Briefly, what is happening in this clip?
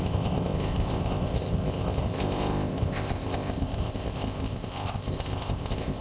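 Steady rush of wind on the microphone and tyre roar from a track bike riding at speed on wooden velodrome boards.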